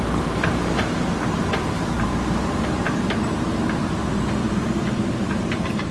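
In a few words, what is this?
backhoe loader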